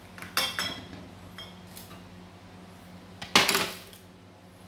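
Clinks and knocks of a glass mug and other small objects being handled on a glass-topped table: a few light clinks about half a second in, then a louder knock with a brief ring about three and a half seconds in.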